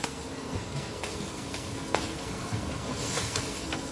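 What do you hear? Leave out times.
Doosan DX225LCA crawler excavator working: its diesel engine runs steadily under a whine whose pitch bends up and down as the boom and bucket move. Scattered sharp knocks come through as the bucket works through soil and brush.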